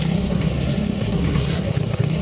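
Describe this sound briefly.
Small gasoline lawn mower engine running steadily under load while cutting through tall weeds and brush, its pitch wavering as the load changes.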